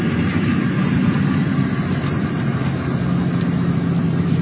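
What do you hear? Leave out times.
Intercity coach bus running, heard from inside the passenger cabin.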